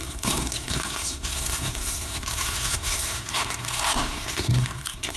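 Stainless-steel doughnut cutter pressed and twisted into a block of polystyrene foam, the foam crunching and scraping irregularly with a few sharp cracks.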